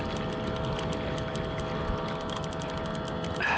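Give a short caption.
Sea water lapping and sloshing against a fishing kayak, over a steady hum.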